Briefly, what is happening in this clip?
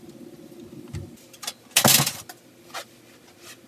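Fabric being handled and spread out by hand: soft rustles and light scattered taps.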